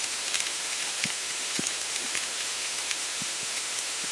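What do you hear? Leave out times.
Wet snow falling and pattering on dry reeds and bare branches: a steady soft hiss with many small scattered ticks.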